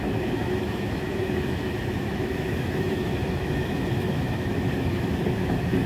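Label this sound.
freight train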